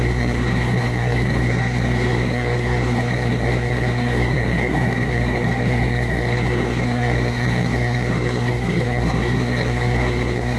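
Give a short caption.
Turboprop airliner's engines and propellers running steadily in flight, heard inside the passenger cabin: a constant low hum with a steady high whine above it.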